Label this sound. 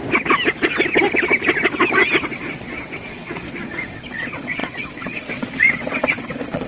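ducks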